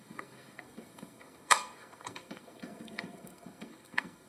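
Small screws being driven into a Tesla drive unit's inverter control board with a small screwdriver: light scattered ticks and clicks of metal on metal, with one sharp, louder click about two seconds in.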